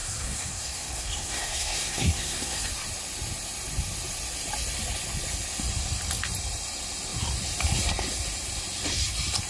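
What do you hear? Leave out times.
Lawn sprinkler spraying water with a steady hiss, broken by splashes as a dog bites at the jet. A low rumble runs underneath, with a couple of sharp knocks.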